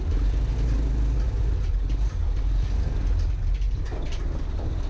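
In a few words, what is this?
motor tricycle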